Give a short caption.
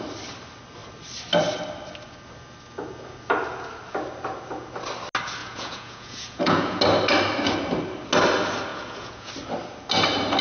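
Irregular metallic clanks and rattles, about a dozen over the stretch, as a large wrench is worked on the nut of a Jaguar IRS output shaft clamped in a bench vise. The nut is being tightened to crush the crush collar down to zero end float.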